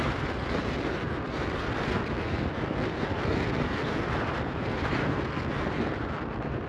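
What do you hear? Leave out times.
Wind buffeting the microphone: a loud, steady low rush that swells and eases unevenly.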